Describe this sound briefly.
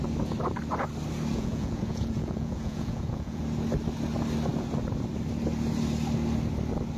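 Motorboat engine running steadily under way, with the rush of wake spray along the hull and wind on the microphone.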